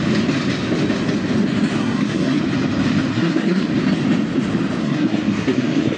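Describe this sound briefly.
CSX manifest freight train rolling past, a steady, unbroken noise of its cars' wheels running on the rails.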